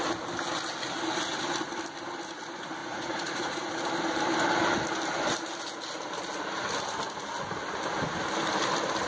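A steady motor-like hum running over a background noise.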